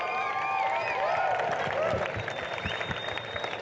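Audience applauding steadily to welcome a person onto a stage.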